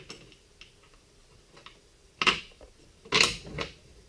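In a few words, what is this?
cordless drill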